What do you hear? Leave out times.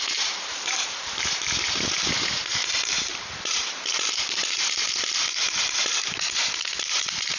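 Paintball markers firing.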